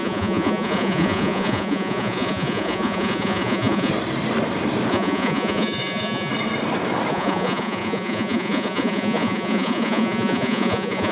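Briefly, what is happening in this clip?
1930s vintage tramcar running along its rails, heard from inside the car: a steady rumble and clatter of wheels and running gear.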